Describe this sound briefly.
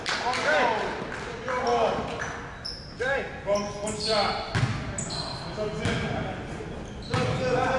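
Basketball game sounds in a large, echoing gym: a ball bouncing on the hardwood floor, sneakers squeaking as players cut, and players shouting to each other.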